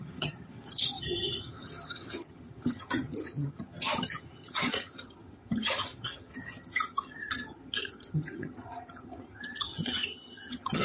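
Close-miked eating sounds of a person eating rice with spicy chicken kosha: wet chewing and smacking with irregular mouth clicks, and one louder click near the end.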